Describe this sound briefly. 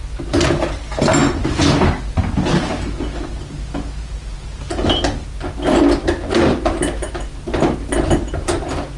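Irregular knocks, clicks and scrapes of tools and hands handling a wooden sculpting stand as it is turned.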